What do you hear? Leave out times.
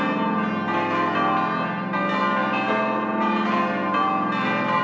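A peal of large church bells, the eight-bell bell gate ringing together: continuous overlapping strokes over a sustained low hum.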